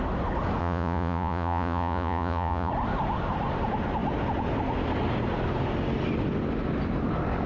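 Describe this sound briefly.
Steady road and engine noise from a vehicle moving in traffic.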